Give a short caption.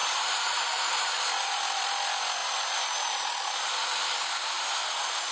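Power drill boring through a wooden frame board with a long bit.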